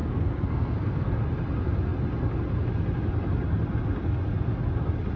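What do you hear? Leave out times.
Steady road and wind noise inside a Hyundai Sonata's cabin at highway speed, a loud low rumble of tyres and air.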